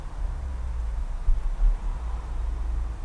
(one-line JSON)
{"title": "Dorridge, West Midlands, UK - Garden 11", "date": "2013-08-13 13:00:00", "description": "3 minute recording of my back garden recorded on a Yamaha Pocketrak", "latitude": "52.38", "longitude": "-1.76", "altitude": "129", "timezone": "Europe/London"}